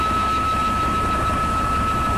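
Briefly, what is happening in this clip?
Helicopter running steadily: a loud, continuous drone with a fast regular pulse and a steady high whine over it.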